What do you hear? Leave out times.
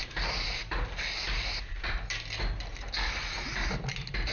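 Aerosol spray-paint can hissing in several bursts with short breaks between them, marking lines onto the wall, over a steady low rumble.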